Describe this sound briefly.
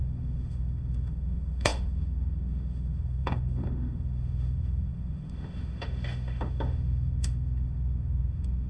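A steady low hum.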